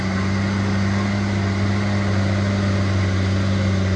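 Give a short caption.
Diesel engine of a small truck loaded with about 10 tonnes, pulling steadily uphill at an unchanging engine speed. The drone grows slowly louder as the truck approaches.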